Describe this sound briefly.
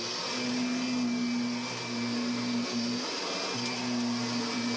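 Upright vacuum cleaner running on carpet with a steady motor hum.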